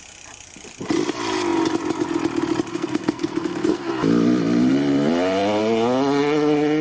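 Motorcycle engine running with a rapid, clattery pulse. About three and a half seconds in it breaks off, then climbs steadily in pitch as the bike accelerates, with another brief break near the end like a gear change.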